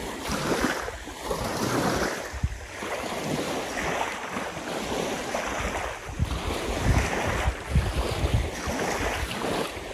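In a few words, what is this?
waves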